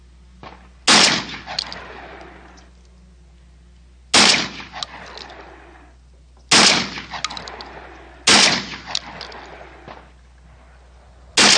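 Benelli M4 12-gauge semi-automatic shotgun fired six times at uneven intervals of one to three seconds. Each shot is followed by a fading echo with a few faint ticks.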